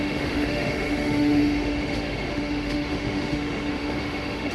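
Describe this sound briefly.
Vande Bharat Express electric train set rolling slowly past, a steady running rumble and hum.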